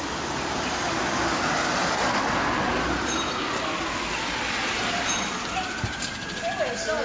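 City street traffic: vehicles passing with a steady rushing noise that swells and fades. Two brief high chirps come about three and a half and five and a half seconds in, and passersby talk near the end.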